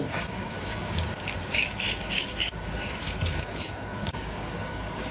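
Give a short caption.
Food-prep sounds: a chef's knife cutting into a whole raw chicken on a wooden board.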